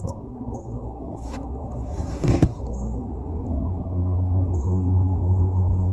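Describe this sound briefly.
A mole squeaking from its hole in the snow.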